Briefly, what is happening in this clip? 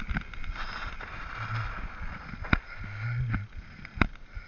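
Mountain bike ridden fast along a dirt woodland trail: the tyres rumble on the dirt, the bike rattles over bumps with many sharp knocks, and wind hits the microphone.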